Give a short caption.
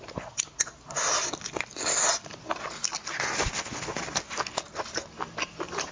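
A person eating wide noodles and braised chicken.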